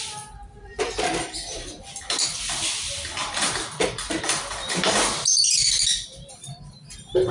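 Dry lovebird seed mix poured from a plastic scoop into plastic feed cups: several rustling, rattling pours, with light knocks as cups are handled and set down. The loudest pour comes about five and a half seconds in.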